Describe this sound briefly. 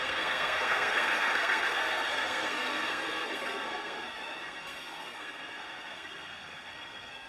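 Freight train passing on the rails.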